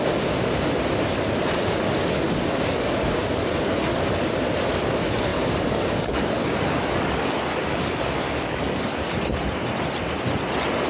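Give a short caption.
Loud, steady rush of whitewater rapids churning around an open canoe, heard close up, with wind buffeting the microphone.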